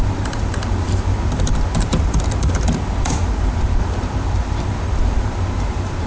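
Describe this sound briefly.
Computer keyboard typing.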